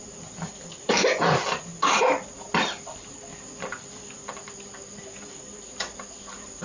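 A person coughing several times in quick succession, then a sharp click. A faint steady high-pitched whine runs underneath.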